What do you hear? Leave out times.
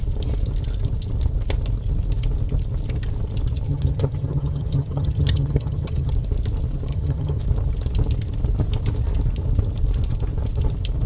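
Wood fire crackling: frequent small pops and snaps scattered over a steady low rumble.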